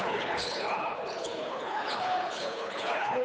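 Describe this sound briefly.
Live basketball play on a hardwood court: the ball bouncing, with players' and spectators' voices calling out, echoing in a large sports hall.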